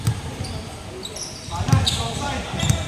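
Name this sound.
basketball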